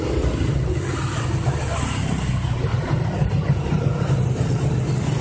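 Steady low rumbling background noise with a faint high hiss.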